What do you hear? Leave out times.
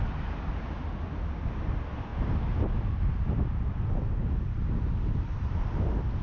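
Wind buffeting the microphone: a dense low rumble that swells and eases.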